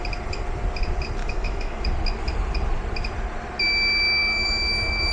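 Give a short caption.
Redodo 2000W pure sine wave inverter chirping under load at about 1,100 watts: a rapid string of short, high-pitched chirps over the steady hum of its cooling fans and the air conditioner it powers.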